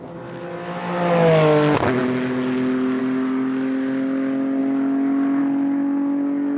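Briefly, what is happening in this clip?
Ligier JS P4 prototype's 3.7-litre naturally aspirated Ford Cyclone V6 racing engine on track.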